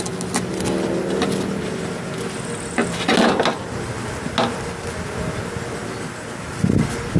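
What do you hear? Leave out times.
Handling noises from cutting and pulling apart a silk cocoon by hand.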